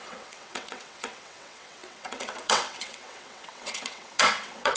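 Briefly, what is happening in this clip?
Scattered light clicks and taps, irregularly spaced, from hands working a GFCI outlet and bending its copper hot wire onto the brass terminal screw.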